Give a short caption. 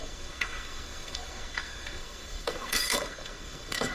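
Scattered clicks and knocks of metal griddle spatulas and mugs being set down and stowed on a cart's shelves.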